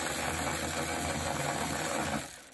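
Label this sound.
electric ratchet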